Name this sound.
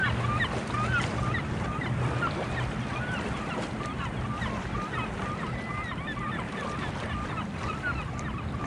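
bird flock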